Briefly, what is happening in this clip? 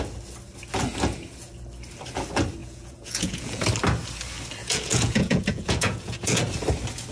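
Irregular clicks, knocks and scrapes of hand tools and screws on a washing machine's sheet-metal cabinet as its top panel is fastened down.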